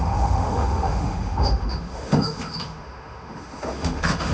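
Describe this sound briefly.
Hanshin 5001-series commuter train braking to a stop, heard from inside the car.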